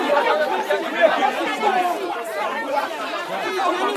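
Several people talking over one another at once: the overlapping chatter of a crowd standing close together.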